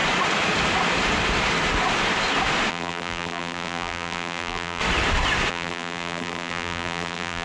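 Steady rain falling, with faint scattered drop ticks.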